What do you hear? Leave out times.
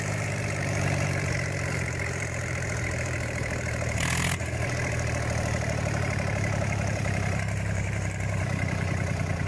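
Deutz 4006 tractor's air-cooled two-cylinder diesel engine running with no exhaust muffler, loud and open as the tractor drives.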